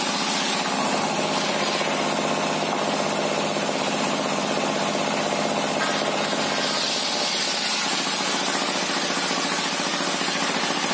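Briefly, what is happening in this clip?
Homemade table circular saw driven by a single-cylinder 'dompeng' diesel engine, running steadily while the blade rips a long plank lengthwise. The engine's drone holds even, and the high cutting hiss strengthens and eases several times as the plank is fed through.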